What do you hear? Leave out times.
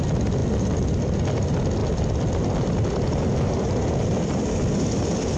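Motorcycle riding at a steady speed, heard from the rider's seat: the engine running evenly under a loud, constant rush of wind on the microphone.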